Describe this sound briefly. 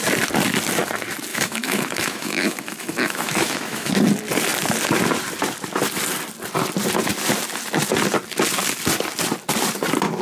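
A shipping package being opened and handled by hand, its packaging crinkling and crumpling in quick, irregular bursts.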